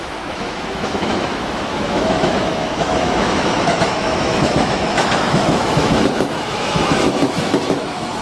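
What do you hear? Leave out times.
A train's wheels running over rail joints: a dense, rapid clatter of knocks with high wheel squeal.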